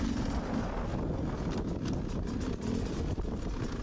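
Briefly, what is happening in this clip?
Enduro dirt bike engine running at low revs over rough ground.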